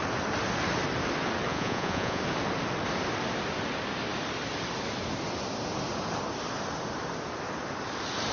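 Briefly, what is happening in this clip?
Sea surf breaking and washing up the beach.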